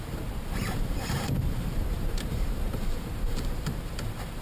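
Handling noise in a small aircraft's cockpit with the engine still off: a low steady rumble, one sharp knock about one and a half seconds in, and a few faint clicks.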